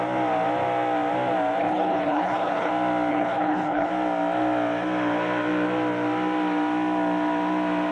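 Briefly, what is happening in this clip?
Super modified 4x4 pulling truck's engine at full throttle through open exhaust stacks while dragging the weight sled.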